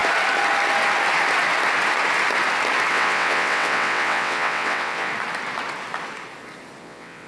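Audience applauding after a speech, a steady clatter of many hands that dies away about six and a half seconds in.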